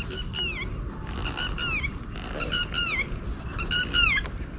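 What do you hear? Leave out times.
A bird calling repeatedly.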